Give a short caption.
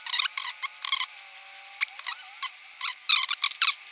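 Small metal parts of a model nitro engine's carburetor clicking and clinking in irregular clusters as it is taken apart by hand with a small tool, with a few short squeaks in between.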